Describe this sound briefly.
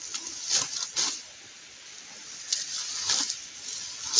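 Komodo dragon tearing and biting at a young goat's carcass.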